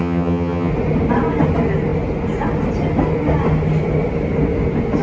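Interior running noise of a Nagano Electric Railway 8500 series electric train in motion: a steady rumble of wheels on rail with an even low hum.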